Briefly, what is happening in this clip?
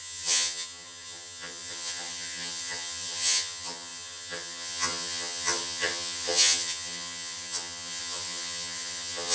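Chopped onions sizzling as they fry in oil and butter in a deep stainless-steel pot.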